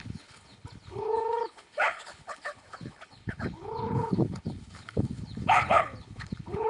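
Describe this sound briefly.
Native chickens clucking and calling.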